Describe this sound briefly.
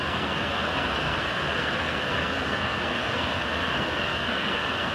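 Steady rush of a mountain creek pouring over granite ledges in a series of small waterfalls.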